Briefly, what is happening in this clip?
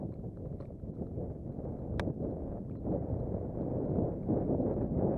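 Wind buffeting a helmet-mounted camera's microphone and the rattle of a downhill mountain bike over a rocky trail, rising and falling with speed and with a few sharp knocks.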